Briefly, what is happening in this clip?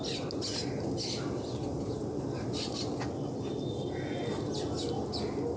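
Many short, high-pitched chirps and squeaks keep coming, over a steady background hiss.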